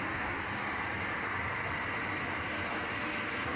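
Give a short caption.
Canister vacuum cleaner running steadily: a constant rush of air under a high motor whine, its hose nozzle drawn over a dog's coat.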